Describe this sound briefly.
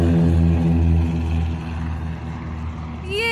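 Small propeller airplane flying past, its engine drone sliding steadily down in pitch and fading as it moves away.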